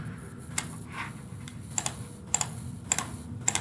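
Computer mouse clicking: about six short, sharp clicks at irregular intervals of roughly half a second, several of them in quick pairs, over faint room noise.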